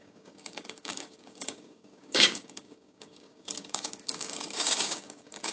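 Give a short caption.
Small metal 1/4-inch D-ring screws clinking against each other and tapping on a tabletop in irregular clicks, with plastic packaging bags crinkling in short bursts as they are handled.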